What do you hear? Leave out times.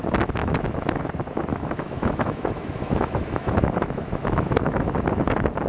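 WWII DUKW amphibious truck driving on a road, its original gasoline engine and road noise running under heavy wind buffeting on the microphone from riding in the open-sided vehicle.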